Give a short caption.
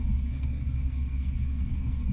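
Boat motor running steadily.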